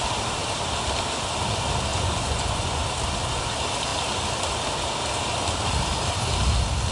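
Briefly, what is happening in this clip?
Steady rain hiss.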